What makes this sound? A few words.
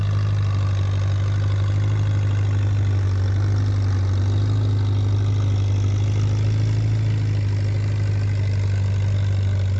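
tractor engine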